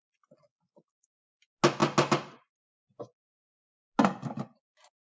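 A wooden spoon is rapped several times in quick succession on the rim of a stainless steel saucepan, about two seconds in. Just after four seconds a glass lid is set onto the pan with a short clattering rattle.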